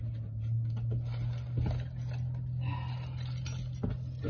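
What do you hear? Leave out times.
Steady low hum with a handful of light, scattered knocks and clicks from someone moving about among torn-out wall paneling and debris on a camper floor.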